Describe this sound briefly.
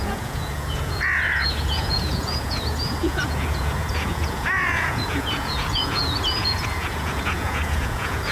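Birds calling in open country: small birds chirping in quick repeated high notes.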